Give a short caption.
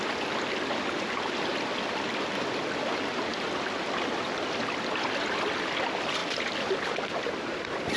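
Steady rushing of fast-flowing water in rapids, an even noise that holds at one level.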